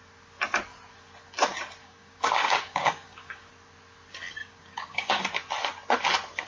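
A plastic drink bottle being handled and drunk from: scattered light clicks and crinkles, busiest in the second half, and one louder, deeper thump near the end.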